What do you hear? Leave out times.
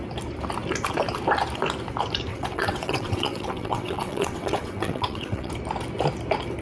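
Small dog eating wet food with chicken and chayote chunks from a stainless steel bowl: continuous irregular wet smacking, chewing and licking clicks.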